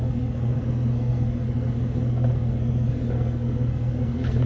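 Steady low hum of the Silverado's 6.2 L V8 idling, heard from inside the cab.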